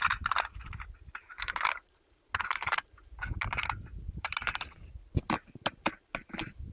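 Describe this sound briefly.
Loading .308 cartridges into the rifle's magazine and handling the magazine at the rifle: a series of light metallic clicks and scrapes.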